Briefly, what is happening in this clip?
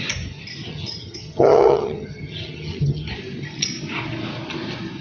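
White schnauzers scuffling in play over a cloth.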